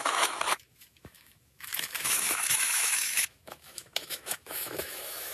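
Clear plastic packaging crinkling as a wrapped item is handled into a small kraft cardboard box, in three bursts of rustling with a few light taps near the middle.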